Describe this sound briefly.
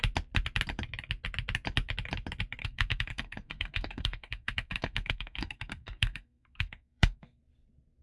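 Fast continuous typing on a Redragon K686 Pro SE gasket-mounted mechanical keyboard with lubed Outemu HiFi linear switches and dye-sub PBT OEM keycaps: a dense stream of keystrokes.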